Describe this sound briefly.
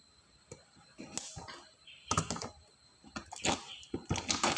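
Plastic shrink wrap being torn and peeled off a phone's retail box, crinkling and crackling irregularly.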